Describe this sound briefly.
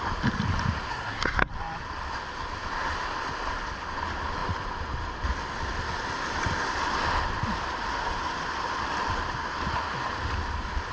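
Whitewater of a river rapid rushing and splashing, with wind buffeting the microphone in low thumps.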